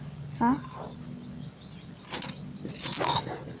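A coin clinking and rattling inside a small clear drinking glass as it is handled, in two short bursts in the second half, the later one with a brief high ring.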